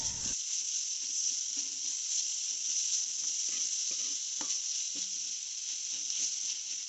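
Sliced onions, green chillies, crushed ginger, garlic and shallots sizzling faintly in coconut oil in a metal pan while a slotted metal spoon stirs them, with a few light scrapes of the spoon.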